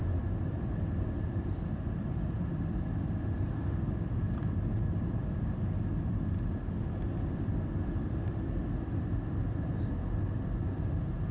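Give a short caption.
Cabin sound of an Airbus A320 with CFM56 engines landing: a steady low rumble of engines and airflow on short final.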